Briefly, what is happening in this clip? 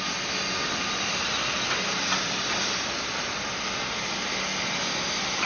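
Kobelco SK200 hydraulic excavator's diesel engine running steadily under working load.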